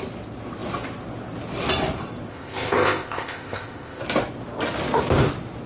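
Hands rummaging through a kitchen utensil drawer: utensils clattering against each other in several separate rattles, with a heavier knock near the end.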